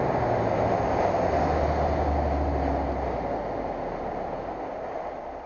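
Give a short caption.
A Lada Niva SUV drives fast through shallow water: its engine runs under load beneath a steady rush of splashing spray. The sound swells as the car passes and fades as it moves away.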